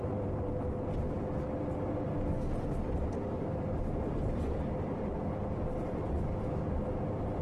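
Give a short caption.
Interior of a Nova Bus LFS city bus under way: a steady drivetrain whine over engine and road noise.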